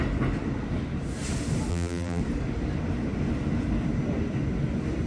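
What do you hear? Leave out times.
Subway train running along the rails, heard from inside the car: a steady low rumble of wheels on track.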